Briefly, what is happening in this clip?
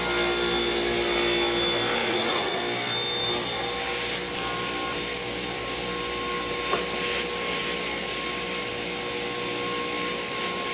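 Table saw running and cutting wood on a crosscut sled.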